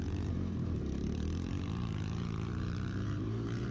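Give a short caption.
Kawasaki KLX pit bike's small four-stroke single-cylinder engine idling steadily.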